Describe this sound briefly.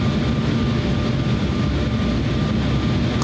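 Steady cabin noise inside an Embraer E170 airliner on final approach: a low rumble of airflow and its two General Electric CF34 turbofan engines, with a faint steady whine running through it.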